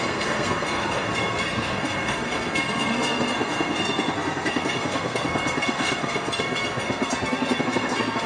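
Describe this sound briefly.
A line of railroad speeders (track motor cars) running along street-embedded rails, their small engines putting and their steel wheels clicking on the track.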